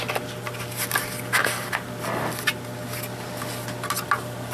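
Scattered plastic clicks and light knocks from an LED camping lantern being handled as its battery base is closed up, about seven short sharp clicks spread unevenly.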